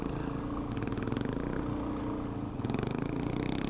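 Suzuki DRZ400E's single-cylinder four-stroke engine running steadily under light throttle as the dirt bike rolls along a loose dirt trail, heard up close from the bike.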